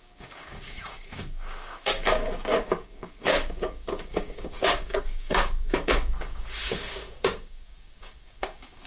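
Top cover of an amplifier chassis being laid on and shifted into place by hand: a string of sharp clicks and knocks of the panel against the case, with some rustling.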